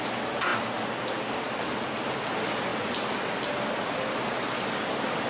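Steady hiss of shop background noise, with a few faint clicks and one sharper click just under half a second in.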